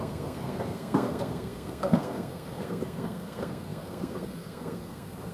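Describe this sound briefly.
Heritage railway passenger coaches rolling slowly past, their wheels giving irregular knocks over rail joints and pointwork above a steady rumble, with steam hissing from beneath the coaches.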